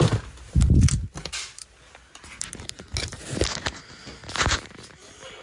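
Cardboard boxes and boxed goods being handled and shifted: a heavy thump about a second in, then scattered knocks and scrapes of cardboard.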